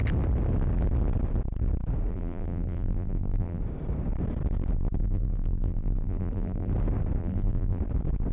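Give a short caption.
Wind buffeting the microphone of a paraglider's camera in flight: a loud, distorted, unbroken rumble and rush.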